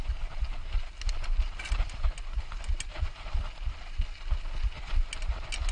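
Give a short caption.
Mountain bike ridden over rough trail: a continuous rumble of jolts and bumps, with frequent rattling clicks.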